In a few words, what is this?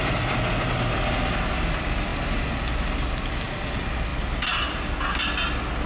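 engine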